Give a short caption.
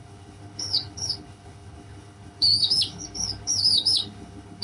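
Baby chicks peeping.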